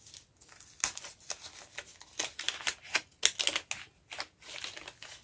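Paper wrapping crinkling and tearing as a small gift is unwrapped by hand, in irregular crackling rustles.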